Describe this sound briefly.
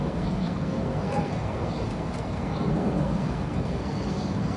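Outdoor background: a steady low hum with faint, short high-pitched tones recurring throughout, and a few light clicks scattered through it.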